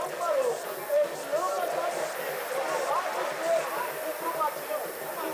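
Distant voices of players and bench staff shouting and calling across an open football pitch: scattered short calls and complaints over an outdoor hum, with no close voice.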